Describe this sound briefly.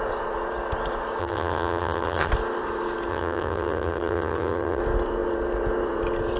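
LGB garden-scale model train running along its outdoor track, heard from a camera riding on the train: a steady whine from the electric motor and gearing over wheel-on-rail rumble, with a few sharp clicks. Wind buffets the microphone with uneven low thumps.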